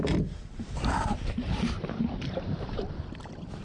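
Handling noises aboard a plastic fishing kayak: a sharp knock at the start, then scattered light knocks and rustling of gear against the hull, with water splashing near the end as the landing net goes into the water.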